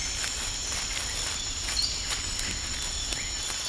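Outdoor ambience with a steady, high-pitched trill of insects, with a few faint ticks and small chirps over a low rumble.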